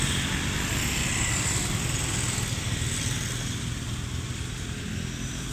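Low, steady outdoor rumble that slowly fades, with no distinct events.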